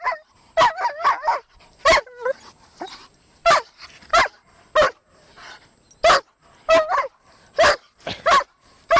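German Shepherd barking excitedly in short, loud barks, roughly one or two a second, some coming in quick doubles and triples, the barking of a dog worked up over a stick.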